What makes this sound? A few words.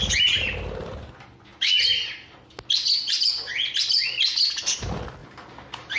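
budgerigar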